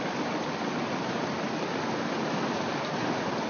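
Heavy rain falling steadily, an even hiss of downpour with no letup.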